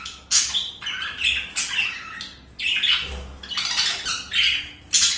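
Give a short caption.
Budgerigar chatter: a fast, unbroken stream of squawks, chirps and warbling.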